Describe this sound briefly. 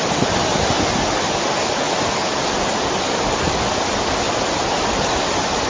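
Shallow mountain river rushing over rocks and riffles, a steady even rush.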